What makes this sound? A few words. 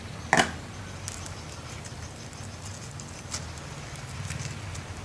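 slime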